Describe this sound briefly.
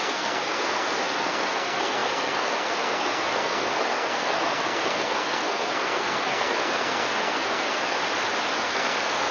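Mountain river rushing and splashing over boulders in small rapids, a steady loud churning of white water.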